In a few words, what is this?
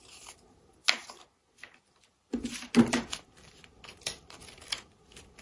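paper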